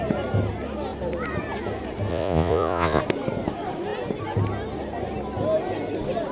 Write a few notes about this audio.
Into the Steiner school, people are celebrating the Saint John's Eve fire. Extremely important moment in 3:30 mn, very young children jump over the fire, in aim to burn some bad moments or their life, it's a precious gesture of purification.